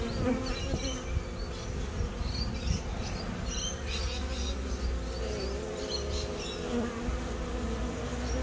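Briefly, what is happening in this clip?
Honeybees buzzing steadily, their wingbeats making a hum of several held tones, with a low rumble coming and going underneath.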